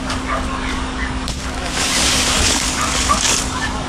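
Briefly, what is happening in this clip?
Domestic fowl calling.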